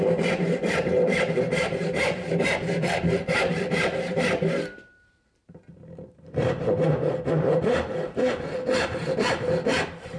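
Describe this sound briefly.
Brass-backed dovetail saw cutting the pins of a through-dovetail joint by hand, steady back-and-forth strokes in the hardwood board. It runs in about five stretches of sawing with short pauses between cuts.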